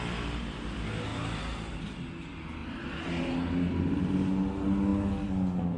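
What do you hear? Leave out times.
City street traffic passing close by.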